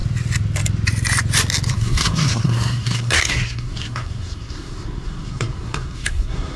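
A machete blade scraping and chopping into dry, stony soil in a run of short, irregular strokes, followed by two sharp clicks a little over halfway through.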